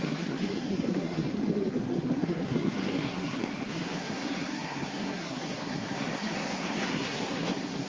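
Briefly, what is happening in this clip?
Sea surf washing and breaking on a sandy beach, a steady rushing, with wind buffeting the microphone.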